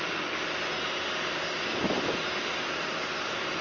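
Steady hum and hiss of distant heavy machinery, with a short knock about halfway through.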